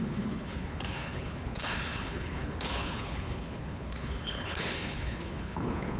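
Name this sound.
badminton shots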